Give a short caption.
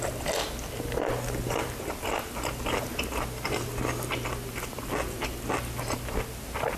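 Close-miked mouth chewing crispy fried pork.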